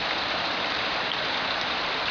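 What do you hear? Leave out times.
Steady rain falling on the surface of a pond, an even hiss of countless drops that never lets up.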